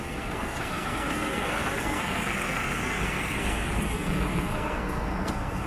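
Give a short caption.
Road traffic on a busy multi-lane street.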